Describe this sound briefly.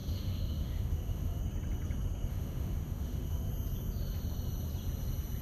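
Outdoor ambience: a steady low rumble under a steady high drone of insects.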